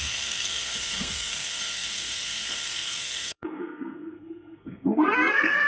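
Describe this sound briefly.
Electric pressure rice cooker releasing steam through its vent.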